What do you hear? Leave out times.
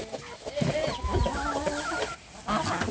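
A flock of American Buckeye hens clucking, several calling over one another.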